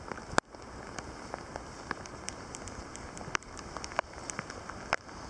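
Irregular sharp ticks and taps, a few a second, over a steady outdoor hiss, with louder knocks about half a second in and near the end.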